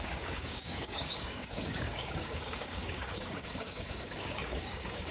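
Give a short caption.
Songbirds singing faintly in woodland, a run of high-pitched chirps and quick fast trills, over a steady soft rush of a forest stream.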